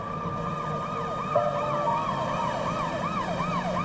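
Police car siren: a slow rising wail that switches to a fast yelp about one and a half seconds in, sweeping up and down about three times a second.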